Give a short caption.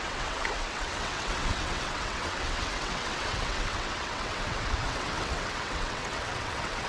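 Wind rumbling and buffeting against the microphone over a steady rushing hiss of wind and small waves washing onto the shore.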